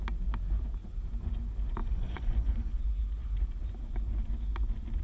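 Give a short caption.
Wind buffeting the action camera's microphone as a steady low rumble, with scattered light clicks and taps from hands gripping the steel tower framework.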